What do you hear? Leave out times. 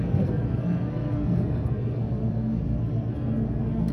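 Red cordless power tool on a long socket extension running steadily as it turns bolts on a forklift's Mazda engine.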